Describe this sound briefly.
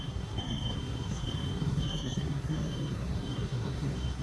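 City road traffic with engines and tyre noise.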